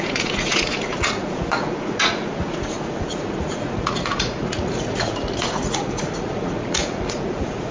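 Light metallic clicks and clinks as the steel shaft and grinding mechanism of a pepper mill kit are handled and fitted together, scattered irregularly over a steady low background hum.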